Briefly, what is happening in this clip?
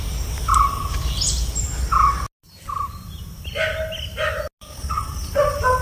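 Birds calling outdoors.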